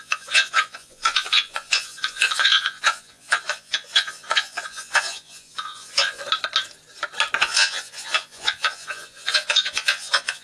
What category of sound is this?
Sound effects > Natural elements and explosions